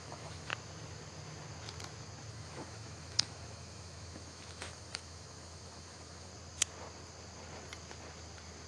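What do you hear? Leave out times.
Steady, high-pitched chorus of insects chirping in the field, with scattered sharp clicks.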